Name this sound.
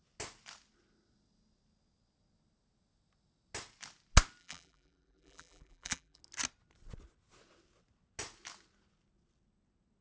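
rifle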